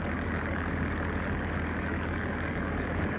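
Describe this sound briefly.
MWfly B25L 150 hp aircraft engine and propeller of a BushCaddy R80.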